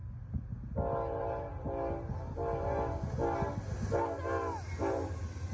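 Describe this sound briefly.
Diesel locomotive horn played in a rapid series of about seven short chord blasts: an engineer's horn show.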